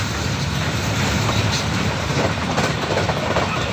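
Freight train passing close by: steady rumble of steel wheels rolling on the rails, with a run of clacks in the second half as the wagons and brake van go past.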